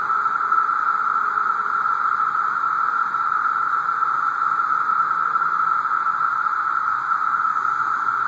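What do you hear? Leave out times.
Dense chorus of periodical cicadas (Brood II, 17-year cicadas) singing all together: one steady, even drone with no breaks.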